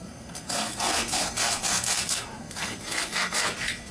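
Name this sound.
knife cutting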